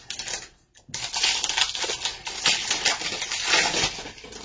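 A 2020 Topps Update baseball card pack being torn open and its wrapper crinkled: a few light clicks, then a dense crackling from about a second in that fades near the end.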